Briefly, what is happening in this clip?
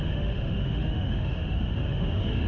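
Motorcycle cruising steadily on the open road: constant wind rush on the microphone with the engine and tyre noise running underneath, holding level without revving or gear changes.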